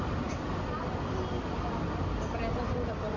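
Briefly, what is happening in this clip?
Airport automated people-mover train running, a steady low rumble heard from inside the car.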